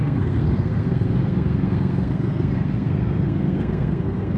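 Steady low engine rumble from vehicles, even throughout with no single event standing out.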